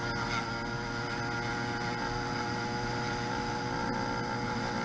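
YD100 two-stroke motorized-bicycle engine with a window piston, running at a steady speed with an even, unchanging pitch.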